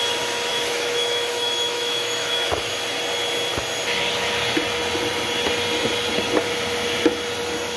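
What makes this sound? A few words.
vacuum cleaner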